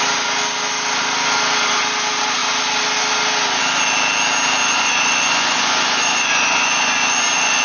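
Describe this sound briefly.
Dremel 3000 rotary tool running with a sanding band drum, sanding old glue and rubber off a car intake hose.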